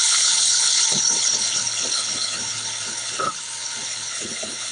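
DeWalt 20V MAX cordless drill spinning a wire brush wheel against a boat propeller blade to clean it: a steady high whine with the hiss of bristles on metal and scattered light knocks. The whine stops about four seconds in.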